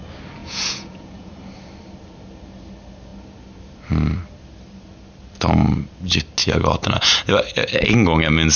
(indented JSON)
{
  "title": "Storgatan, Tranås, Sweden - Topology of Homecoming",
  "date": "2019-07-12 20:57:00",
  "description": "Topology of Homecoming\nImagine walking down a street you grew\nup on. Describe every detail you see along\nthe way. Just simply visualise it in your mind.\nAt first your walks will last only a few minutes.\nThen after a week or more you will remember\nmore details and your walks will become longer.\nFive field recordings part of a new work and memory exercise by artist Stine Marie Jacobsen 2019.\nStine Marie Jacobsen visited the Swedish city Tranås in spring 2019 and spoke to adult students from the local Swedish language school about their difficulties in learning to read and write for the first time through a foreign language. Their conversations lead her to invite the students to test an exercise which connects the limited short term memory with long term memory, which can store unlimited amounts of information.\nBy creating a stronger path between short and long term memory, perhaps more and new knowledge will symbolically and dynamically merge with one’s childhood street and culture.",
  "latitude": "58.03",
  "longitude": "14.97",
  "timezone": "GMT+1"
}